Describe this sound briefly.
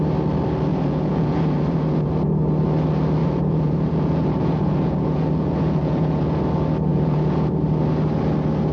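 Boat engine running steadily under way, a constant low drone, with wind noise on the microphone.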